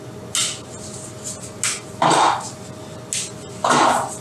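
Chocolate bar being snapped by hand into squares: a series of about five or six sharp snaps, the loudest about halfway through and again near the end.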